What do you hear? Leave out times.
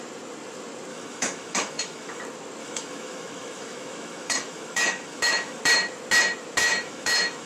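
Hand hammer striking a red-hot steel bar on an anvil, drawing it out by hand.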